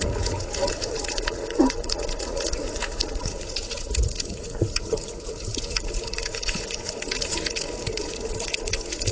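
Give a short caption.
Underwater sound through a camera housing.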